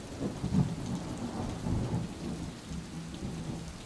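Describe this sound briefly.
Steady rain fading in.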